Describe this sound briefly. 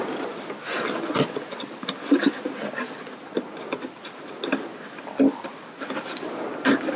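Small plastic toy-building parts being handled and fitted together: irregular light clicks, taps and rubbing as window panels are pressed onto the frame and pinned with small pegs.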